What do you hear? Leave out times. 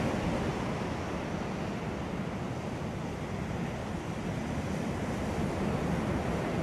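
Surf washing onto a pebble beach.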